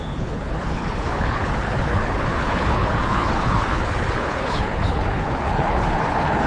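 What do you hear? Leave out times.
City street traffic and road noise heard from a moving bicycle, with a heavy low rumble.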